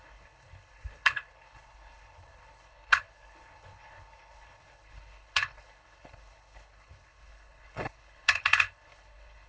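Loose steel ball bearings from a bicycle hub dropped into a small plastic box, each landing with a sharp click: three single clicks a couple of seconds apart, then a quick little rattle of several near the end.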